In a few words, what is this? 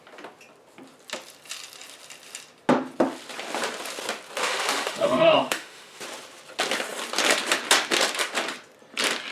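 candy pouring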